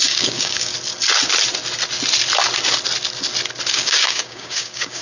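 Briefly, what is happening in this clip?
Small plastic parts bags crinkling and rustling in irregular bursts as hands handle them and open them to get at the parts.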